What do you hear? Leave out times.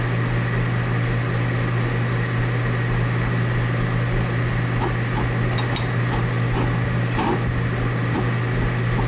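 Coleman CGU gas furnace running an ignition cycle with its vent blocked and its pressure switch bypassed, the conditions for flame rollout.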